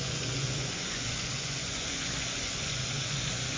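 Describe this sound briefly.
Spinning reel being cranked to bring in a hooked channel catfish, over a steady hiss with a low hum that breaks off and comes back several times.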